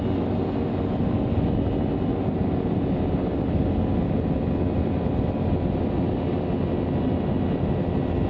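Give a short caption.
JPX two-stroke engine and pusher propeller of a nano trike (powered hang glider) running steadily at a constant cruise setting, with no change in pitch.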